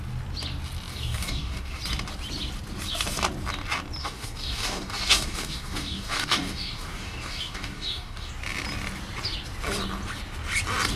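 A utility knife cutting and old, weathered foam pipe insulation being pulled off an air conditioner's copper line: irregular short scrapes and rustles as the foam and wrap are worked by hand.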